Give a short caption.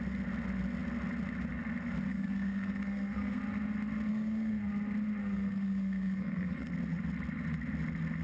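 Hobby stock race car engine running hard under racing load, heard loud from inside the cockpit.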